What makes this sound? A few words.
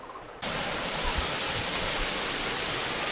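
waterfall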